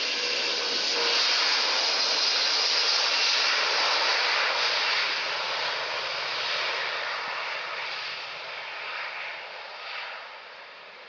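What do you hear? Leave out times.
Boeing 757-200 jet engines at takeoff power on the takeoff roll.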